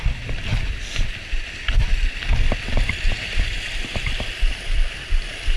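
Steady rush of a flowing mountain creek, with irregular low thumps of footsteps close by.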